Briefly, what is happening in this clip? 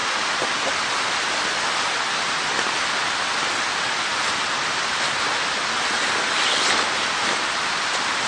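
Nylon stuff sacks and a backpack rustling as gear is packed away.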